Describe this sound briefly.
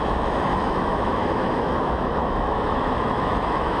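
Chu-Kuang express passenger train pulling into the station alongside the platform.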